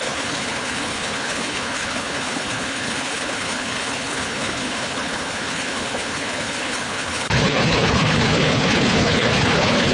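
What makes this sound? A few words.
waterfall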